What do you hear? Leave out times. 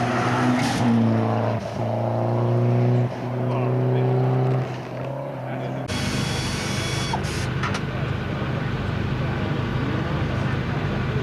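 Ford Sierra Cosworth rally car accelerating hard on a gravel stage.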